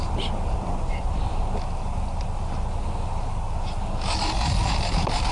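Wind rumbling and buffeting on the microphone, steady throughout, with a brief soft rustle about four seconds in.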